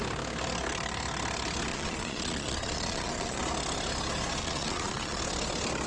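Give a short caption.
Tractor-driven Mills wood chipper running, its steady engine hum under the grinding of a long sawmill slab being pulled in and chipped.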